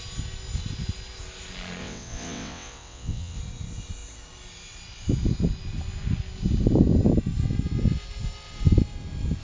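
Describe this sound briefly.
Align T-Rex 450 Pro electric RC helicopter flying, its motor and rotors giving a steady whine that shifts slightly in pitch as it manoeuvres.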